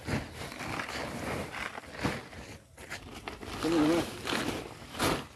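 Chopped silage being scooped and dropped into a woven polypropylene sack: irregular rustling, scraping and crunching of the fodder against the tool and sack, with a sharper knock about five seconds in.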